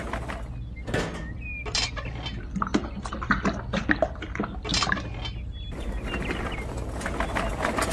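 Small irregular clinks and rattles of a miniature cement mixer and a metal toy wheelbarrow as wet cement pours from the tipped drum, over a steady low hum.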